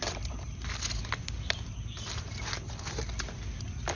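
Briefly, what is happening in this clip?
Glowing charcoal crackling in a clay bucket stove: irregular sharp clicks and pops, over a low steady rumble.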